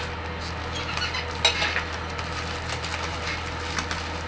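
Clear plastic packaging crinkling and rustling as a wrapped office-chair part is handled, with scattered light clicks and one sharper one about one and a half seconds in, over a steady low hum.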